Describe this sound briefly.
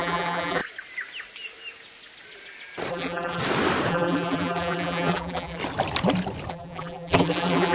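Ocean surf.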